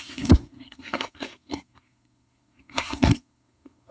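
Pokémon trading cards handled close to the microphone: a sharp tap about half a second in, a few lighter clicks and rustles after it, then two more taps about three seconds in.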